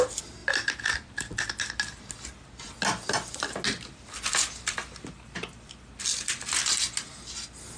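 Small metal jump rings made from paperclips clinking against one another and the work table as they are handled: irregular sharp clicks and light jingles, a few of them ringing briefly about half a second in.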